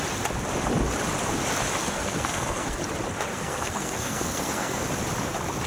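Wind buffeting the microphone over the steady rush and splash of water as a surfski is paddled through choppy sea, with the paddle blades dipping and throwing spray on each stroke.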